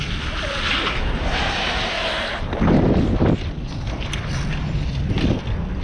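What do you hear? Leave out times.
Wind buffeting the microphone of a camera on a bicycle being ridden fast, with a steady low rumble and frequent knocks and rattles from the bike running over the road surface.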